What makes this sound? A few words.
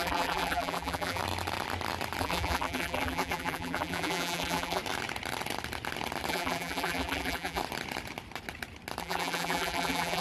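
firework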